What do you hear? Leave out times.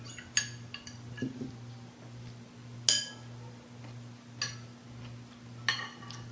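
Metal forks and spoons clinking and scraping against ceramic dinner plates as people eat.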